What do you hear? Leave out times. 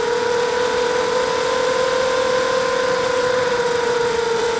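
Brushless motors and propellers of a 260-size FPV racing quadcopter whining steadily, heard from its onboard camera.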